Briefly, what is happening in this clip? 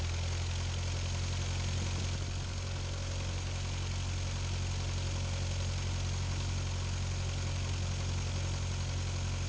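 Cessna 152's four-cylinder Lycoming O-235 engine and propeller running steadily while the aircraft taxis, heard from a camera on the outside of the fuselage.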